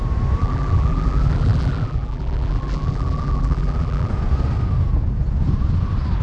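Airflow buffeting the microphone of a paraglider in flight, a rough rumbling rush, with a thin continuous tone wavering slowly up and down in pitch above it.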